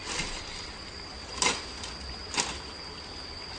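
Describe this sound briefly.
Machete chopping into bamboo stems: sharp single chops at irregular intervals, some in quick pairs. A steady high insect drone and a few bird chirps run underneath.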